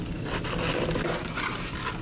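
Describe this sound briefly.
Shipping box being opened by hand: irregular scraping, tearing and crinkling as the packaging is cut and pulled apart.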